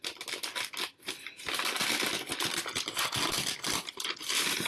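Gift wrapping paper crinkling and tearing as a wrapped book is torn open by hand: a dense run of crackles and rips with brief pauses in the first second.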